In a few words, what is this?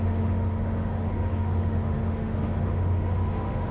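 engine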